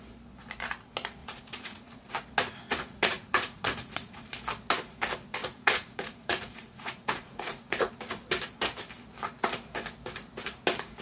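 A deck of tarot cards being shuffled by hand: a quick, even patter of cards slapping together, about four a second, starting about a second in.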